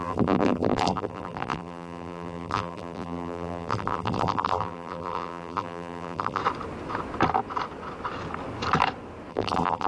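Magpie pecking at a pile of dried mealworms on a wooden bird table: irregular bursts of sharp taps and dry rattling as its beak strikes the wood and rakes through the worms.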